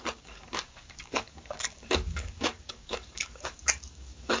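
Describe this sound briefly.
Close-miked eating of cold spicy bibim noodles with bean sprouts and young radish kimchi: crisp, crunchy chewing with many small clicks throughout. Three longer slurps stand out.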